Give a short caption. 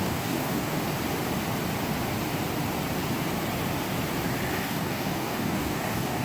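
Fast snowmelt creek cascading over rocks in whitewater: a steady, unbroken rush of water.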